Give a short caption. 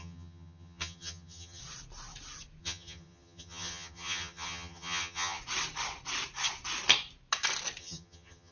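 Kraft cardstock being handled, folded and pressed flat: paper rubbing and rustling, with a stretch of quick rubbing strokes and scattered taps and clicks, one sharp click standing out later on.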